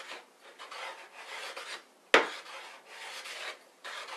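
Wood River bench plane taking about half a dozen short strokes along a board, each a rasping hiss as the blade peels off ribbon shavings. A sharp knock a little over two seconds in is the loudest sound.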